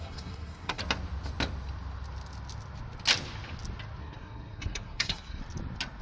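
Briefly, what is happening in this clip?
Heavy metal link chain clinking and rattling as it is drawn through the bars of a steel gate, in scattered sharp clinks.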